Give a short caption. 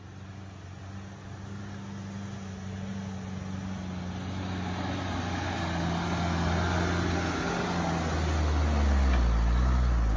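Diesel engine of a truck loaded with sugarcane, labouring on a rough dirt track.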